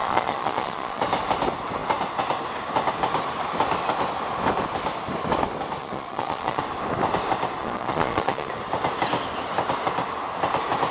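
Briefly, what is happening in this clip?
An EMD WDP4D diesel locomotive, with its 16-cylinder two-stroke engine, approaches and passes at speed.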